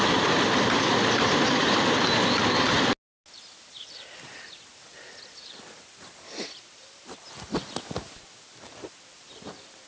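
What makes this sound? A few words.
bird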